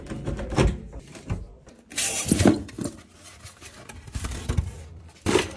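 Handling noises: several knocks and clunks and a short burst of rustling near the middle, as foam packing and a plastic-wrapped parts bag are lifted out of a new washer's drum.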